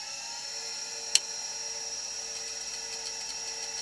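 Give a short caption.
A 40 MB Conner SCSI hard drive spinning up on power-up: its motor whine rises and settles into a steady high tone.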